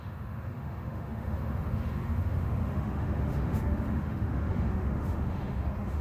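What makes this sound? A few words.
bird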